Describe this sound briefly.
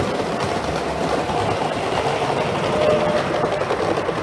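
A 7mm-scale (O gauge) model train, a model Ivatt 2-6-0 locomotive hauling coaches, running along the track: a steady rumble of wheels and motor that grows louder as it passes close by.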